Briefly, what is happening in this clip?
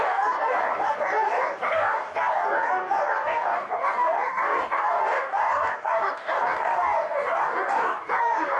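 Many dogs barking at once, a continuous overlapping din of barks with no break.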